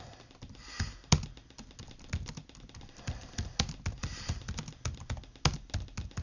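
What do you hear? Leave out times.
Typing on a computer keyboard: a steady stream of key clicks.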